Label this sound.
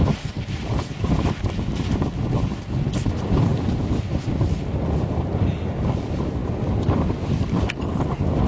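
wind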